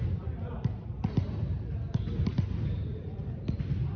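Balls being struck and bouncing on a hardwood gym floor: a string of irregular sharp thuds, about eight over the few seconds, over indistinct voices and the low rumble of the hall.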